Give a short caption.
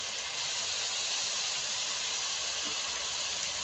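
Steady, even hiss from a pot of borscht cooking on a gas stove.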